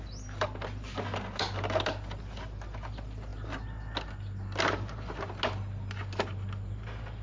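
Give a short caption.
Hand tools clicking and knocking on metal parts at irregular intervals, over a steady low hum.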